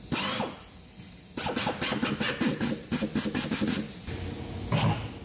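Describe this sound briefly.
Handheld drill driving screws into 18 mm birch plywood, in many short runs that start and stop.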